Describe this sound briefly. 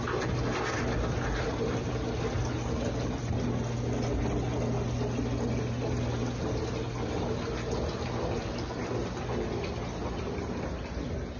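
Water splashing and trickling down a tiered waterfall fountain, steady throughout, over a low steady hum.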